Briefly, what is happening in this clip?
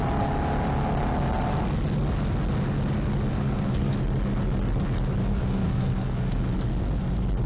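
Ford Escort Mk3 1.6 four-cylinder engine on twin Weber DCNF 40 carburettors, heard from inside the car while accelerating hard.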